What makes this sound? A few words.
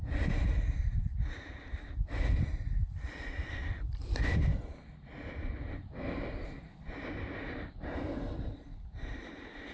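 breathing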